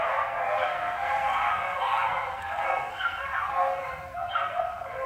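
A pack of rabbit hounds baying together while running a rabbit, many voices overlapping without a break.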